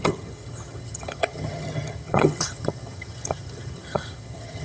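A baby eating soft fruit: scattered small clicks, taps and wet mouth sounds as her hands work the fruit on the plastic high-chair tray and she chews. The loudest cluster comes about two and a half seconds in.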